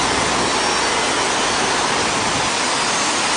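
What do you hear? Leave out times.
Steady road-traffic noise from passing cars and buses.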